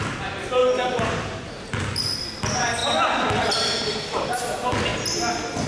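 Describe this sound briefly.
A basketball bouncing on a hardwood gym floor during play, with players' indistinct shouts and calls echoing in the large hall.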